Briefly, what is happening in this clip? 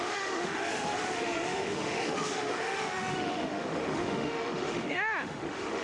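Several junior autocross buggies racing on a dirt track, their engines revving up and down in pitch as they accelerate and back off.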